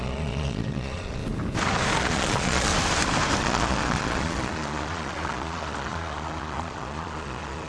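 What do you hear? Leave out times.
A radio-controlled model aeroplane's small engine buzzes steadily in flight.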